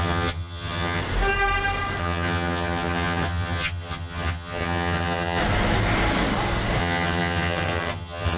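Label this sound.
traffic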